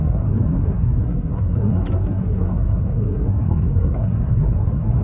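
Car driving on a gravel road: a steady low rumble of engine and tyres on gravel, with a few faint ticks.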